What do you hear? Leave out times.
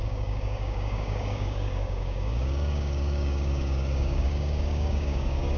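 Kawasaki Ninja 636 (ZX-6R) inline-four engine idling.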